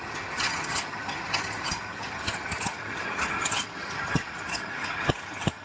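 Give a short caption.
Automatic bandsaw-blade sharpening machine running, its abrasive grinding wheel rasping against the blade's teeth over a steady, regular clicking of the machine.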